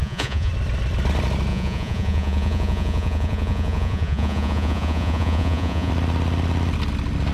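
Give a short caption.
2022 Harley-Davidson Low Rider S's Milwaukee-Eight 117 V-twin pulling away and accelerating. Its pitch climbs.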